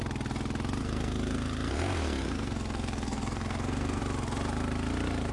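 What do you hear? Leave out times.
Dirt bike engine running under load on a climb, its pitch rising and falling again and again with the throttle.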